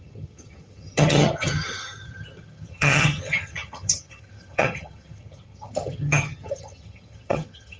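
Stainless steel cooking pot and lid clanking: a sharp metal knock about a second in and a louder one a couple of seconds later, each ringing briefly, then several lighter knocks as the lid is lifted and handled.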